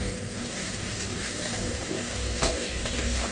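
Boiled asparagus, onion and garlic sautéing in olive oil in a nonstick frying pan on a very low flame: a steady gentle sizzle as the water cooks off, with a wooden spatula stirring and clicking against the pan a few times.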